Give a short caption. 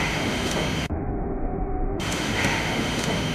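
Footsteps and handling noise from a handheld camcorder being carried along a corridor: irregular light clicks and knocks over a steady hiss with a faint high whine.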